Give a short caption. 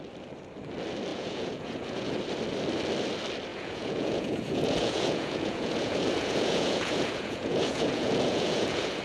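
Snowboard sliding and carving down packed snow, with wind rushing over the helmet- or body-mounted camera's microphone.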